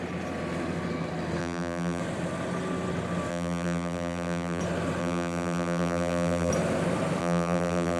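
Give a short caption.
Diesel engine of a John Deere tractor running steadily under load as it pulls a McHale V660 round baler picking up a hay swath, with a thin steady whine over the engine note. It grows louder as the tractor approaches.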